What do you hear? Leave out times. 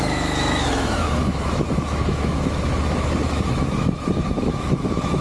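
Motorcycle engine under way.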